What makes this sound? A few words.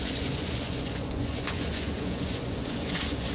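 bubble wrap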